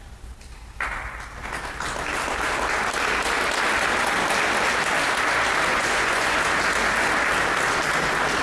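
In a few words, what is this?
audience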